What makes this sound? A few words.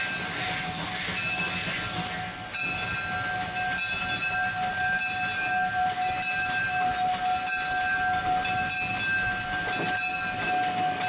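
locomotive bell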